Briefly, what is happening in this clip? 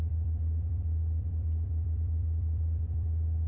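Propeller aircraft engine running, heard from inside the cockpit as a loud, steady, deep drone.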